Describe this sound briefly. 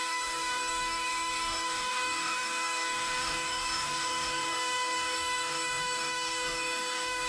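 Ryobi 18V One+ rotary tool station's motor running at high speed, driving its flex-shaft handpiece as the bit cuts into a plastic helmet.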